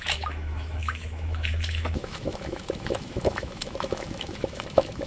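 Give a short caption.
Potatoes being peeled with a knife over a plastic bowl of water: scraping, sharp clicks and water dripping back into the bowl.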